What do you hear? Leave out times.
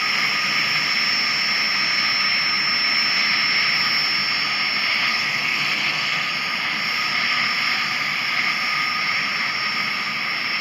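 Cessna 510 Citation Mustang's Pratt & Whitney PW615F turbofans running steadily at ground idle after start-up.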